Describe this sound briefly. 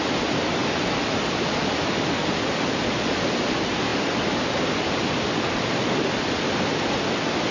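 Waterfall cascading over rock close at hand: a loud, steady rush of white water.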